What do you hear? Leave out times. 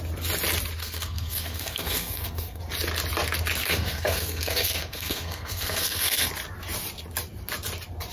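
Packaging being handled, crinkling and tearing in irregular faint crackles.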